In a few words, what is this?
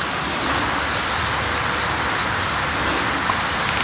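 crow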